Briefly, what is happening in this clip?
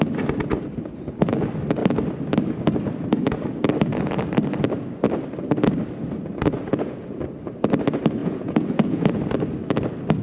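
Fireworks display with aerial shells bursting.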